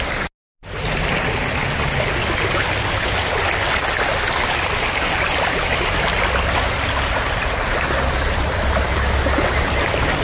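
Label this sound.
stream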